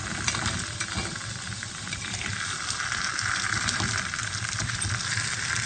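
Oil sizzling and crackling steadily around kuzhipaniyaram batter frying in the wells of a paniyaram pan, with light scrapes and taps of a spoon and fork turning the balls over.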